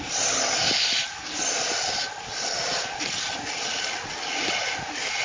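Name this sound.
wood lathe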